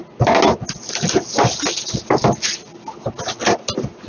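Plastic shrink wrap being picked, crackled and torn off a sealed trading-card box, with a longer ripping rasp about a second in. It is followed by sharp clicks and taps from the cardboard lid and flaps as the box is opened.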